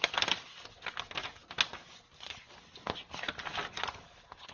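Paper pages of a thermostat instruction booklet being flipped by hand: a run of irregular rustles and light snaps as the sheets turn.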